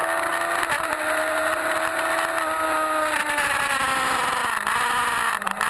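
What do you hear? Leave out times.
Onboard sound of a 2001 Yamaha YZF-R1's inline-four engine at track speed.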